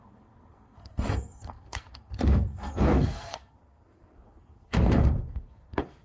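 A series of heavy thumps and bangs on a car's sheet-metal roof as the drilled hole is crudely forced open for a riv nut, leaving it torn and burred. There are about six blows, the loudest a little past the middle of the run.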